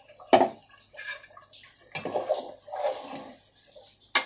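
Metal slotted spoon stirring raw rice into a liquid masala gravy in a metal cooking pot, with wet sloshing and scraping. Two sharp clanks of the spoon against the pot, the louder about half a second in and another near the end.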